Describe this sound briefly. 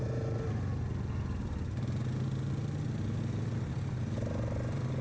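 ATV engine running on a dirt trail, with the engine note stepping up and dropping back several times as the throttle is worked.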